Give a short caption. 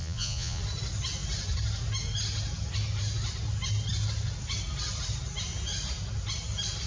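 Birds calling.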